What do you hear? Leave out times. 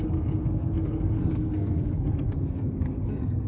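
Low, steady rumbling noise that slowly fades over the stretch and cuts off abruptly just after.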